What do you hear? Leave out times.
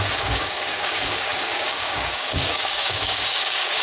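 Oyster mushrooms sizzling in a nonstick frying pan with a steady hiss while a wooden spatula stirs them.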